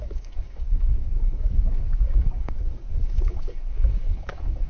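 Wind buffeting the microphone as a steady low rumble, with scattered short slaps and knocks of choppy waves against the boat's hull.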